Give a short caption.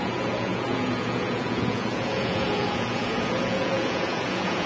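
Steady background noise of an underground metro station platform: an even hiss with a low hum underneath.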